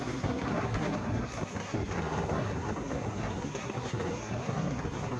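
Rumble of a moving passenger train, heard from outside the coach window with wind buffeting the microphone; a loud, steady noise with no distinct wheel clicks.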